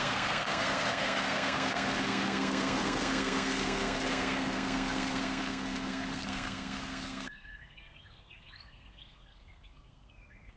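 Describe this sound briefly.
Birds chirping and calling in the bush.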